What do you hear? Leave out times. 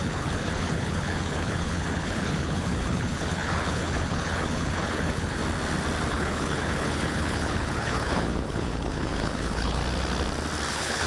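Talon quadcopter's four 360 KV brushless motors spinning 17x5 carbon-fibre propellers, a steady loud drone heard close from the onboard camera.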